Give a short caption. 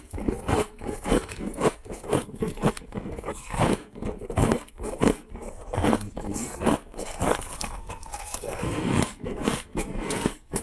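Close-miked biting and crunching of packed, snow-like shaved ice: a dense run of crisp crunches that keeps going with only brief gaps.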